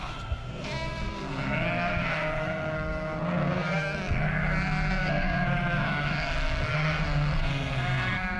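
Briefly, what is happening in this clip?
A large flock of sheep bleating, with many calls of different pitches overlapping continuously.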